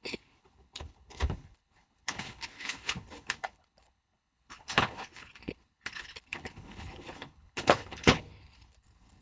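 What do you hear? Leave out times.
Irregular rustling and clattering of hands handling a Kodak Carousel 4200 slide projector and its coiled remote-control cord, in short bursts with a few clicks.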